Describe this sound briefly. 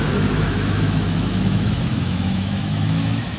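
Vehicle engine noise.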